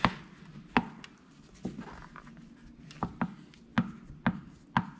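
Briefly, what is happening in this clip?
Hand squeegee pressed and dragged over smoke vinyl tint film on a tail light, giving a string of sharp clicks and taps at uneven spacing.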